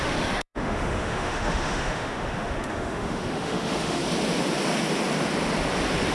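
Surf breaking and washing up the beach in a steady rush, with wind buffeting the microphone. The sound drops out for a split second about half a second in.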